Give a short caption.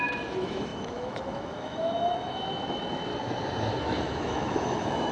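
A Siemens Combino low-floor tram approaching and rolling past on street rails.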